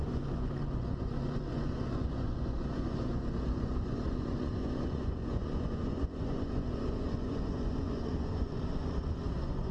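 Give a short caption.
Dirt bike engine running under way at speed, its pitch rising and falling with the throttle, with wind rushing over the microphone.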